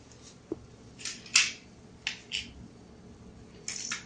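Handling noises from a cardboard toy box and small plastic building-brick toys: a few short scrapes and clicks, the loudest about one and a half seconds in.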